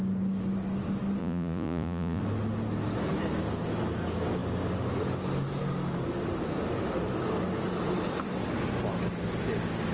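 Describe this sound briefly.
Vehicle engines running in street traffic, a continuous rumble and hiss.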